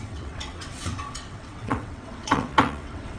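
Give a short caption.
Scattered faint clicks and knocks at irregular intervals.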